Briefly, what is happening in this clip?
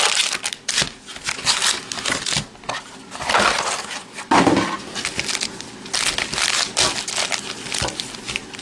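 Shiny foil Topps Chrome trading-card pack wrappers crinkling and tearing as packs are handled and ripped open, in many short irregular bursts.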